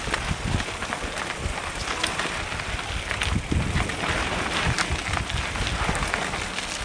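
Mountain bike rolling fast down a dirt and stony singletrack: a steady crunch of tyres on loose ground, with frequent small knocks and rattles from the bike and a low rumble of wind on the microphone.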